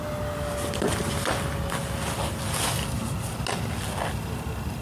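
A softball striking leather gloves: three sharp pops, the loudest about a second in, a second one half a second later, and a third near the end.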